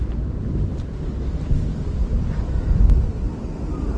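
Wind buffeting the microphone: a low, unsteady rumble, with a faint click near the end.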